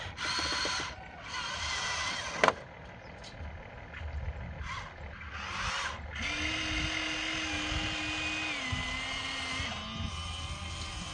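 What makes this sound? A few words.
RC excavator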